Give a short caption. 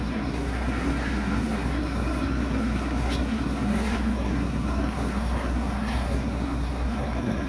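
A steady engine hum with a constant drone, running without a break, and a few faint ticks.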